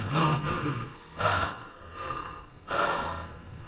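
A voice panting hard: a voiced gasp, then three heavy breaths in and out about two-thirds of a second apart, the sound of a character out of breath.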